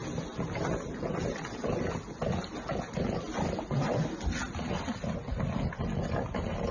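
A group of French bulldogs breathing noisily and making small vocal sounds at close quarters as they lick and nuzzle each other's faces. The sounds come as a steady run of short, irregular bursts.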